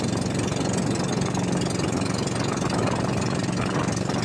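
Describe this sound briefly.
Small engine of an outrigger fishing boat (bangka) running steadily at low trolling speed, with an even drone that holds without change.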